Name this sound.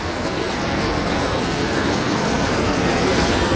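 ocean waves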